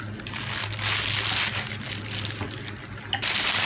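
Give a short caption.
A plastic bag and plastic glove crinkle and rustle in irregular bursts, with wet squishing, as marinated meat is packed into the bag and pressed to push out the air.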